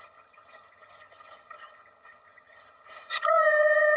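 A UK drill vocal ad-lib played back on its own, with EQ and compression applied. Near the end comes one high, steady held vocal note lasting just under a second. Before it there is only faint low-level sound.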